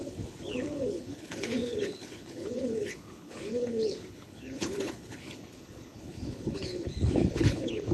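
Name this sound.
pigeon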